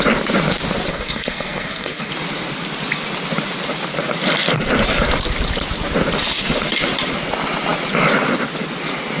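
Small clicks and rustles from fishing tackle being handled, with one sharp knock about four and a half seconds in, as the landing net pole is moved.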